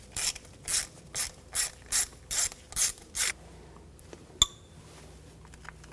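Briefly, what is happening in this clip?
Hand ratchet with a T20 Torx socket clicking as it backs out two screws on top of the engine.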